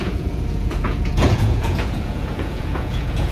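Inside a Dubai Metro train carriage: a steady low rumble with scattered knocks and clatter, one louder about a second in.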